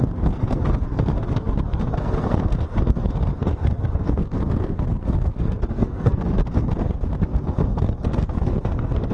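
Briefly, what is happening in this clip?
Wind buffeting the microphone of a rider on a Yamaha XMAX 125cc scooter moving at speed, with the scooter's engine underneath.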